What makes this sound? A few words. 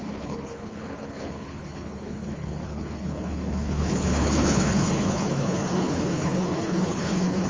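engine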